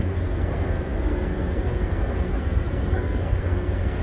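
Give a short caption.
Steady low engine rumble with wind on the microphone as a very large container ship passes close by under way.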